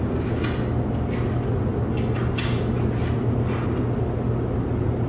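Set screws on a garage door torsion spring's winding cone being loosened: a few short, irregular metallic clicks and scrapes from the tool on the hardware, over a steady low hum.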